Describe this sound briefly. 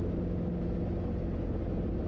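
Robinson R22 helicopter heard from inside the cockpit: the steady drone of its four-cylinder piston engine and rotor in flight.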